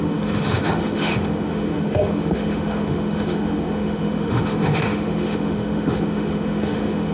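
A kitchen knife slicing strawberries on a cutting board: a few soft taps of the blade on the board, the clearest a little over two seconds in and another about five seconds in, over a faint steady hum.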